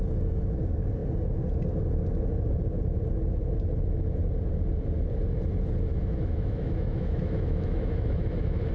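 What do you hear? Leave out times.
A loud, steady low rumble.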